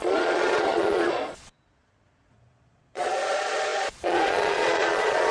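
Canadian National No. 3254's chime steam whistle sounding a steady multi-note chord in long blasts. The blasts are split by brief breaks, with a pause of about a second and a half in the middle, and the second pair is louder in its later blast.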